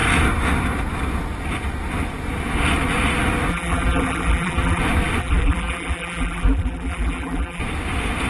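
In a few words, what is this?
wind noise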